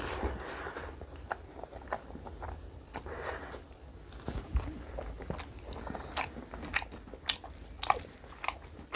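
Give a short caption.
Close-up eating sounds of mutton curry and rice eaten by hand.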